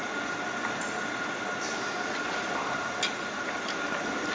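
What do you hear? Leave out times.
Steady mechanical hum and hiss with a thin, constant whine, with a few sharp clicks of small metal parts as hands work the guard's screws.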